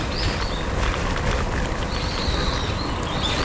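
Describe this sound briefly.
Birds chirping in short, high calls over the low rumble of a bicycle being ridden, with scattered clicks and rattles.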